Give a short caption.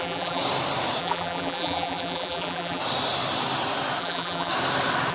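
Steady, high-pitched chorus of insects chirping outdoors, continuing without a break.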